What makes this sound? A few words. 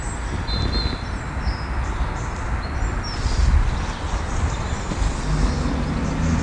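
birds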